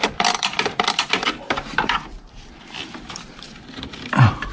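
Quick irregular clicks and rattles of hard plastic and metal parts being handled as a car's cold air intake pipe is worked loose from its mount, thinning out after about two seconds, with a brief grunt-like voice near the end.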